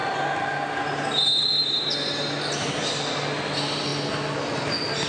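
Steady background noise of an indoor basketball court: a constant low hum under even hall noise, with short high squeaks about a second in and again near the end.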